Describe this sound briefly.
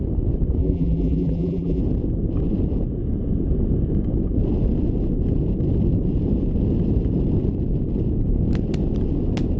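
Wind buffeting the microphone of a camera mounted on a hang glider during launch and flight: a steady low rumble.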